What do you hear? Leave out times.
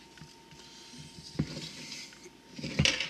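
A knife tossing chopped salad in a stainless steel mixing bowl.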